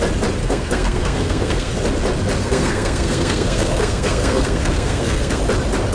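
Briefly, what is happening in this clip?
Long train of empty coal hopper cars rolling past close by: a loud, steady rumble with rapid clatter of the wheels over the rail joints.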